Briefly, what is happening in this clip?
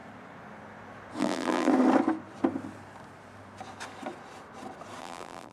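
Wooden drawer of an antique Tasmanian oak table being pulled open, wood rubbing on wood.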